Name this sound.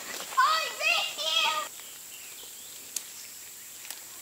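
child voice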